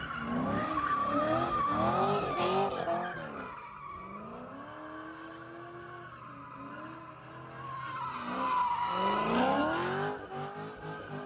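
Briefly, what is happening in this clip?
C5 Corvette Z06's V8 revving up and down while doing donuts, the rear tyres squealing as they spin and slide.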